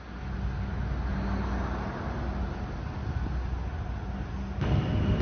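Kei van driving: a steady low engine hum with road noise. About five seconds in, the sound changes abruptly to a louder, rougher rumble.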